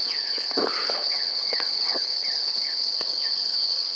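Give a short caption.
Steady, high-pitched chorus of night insects, with many short, quickly falling chirps layered over it and a few sharp clicks here and there.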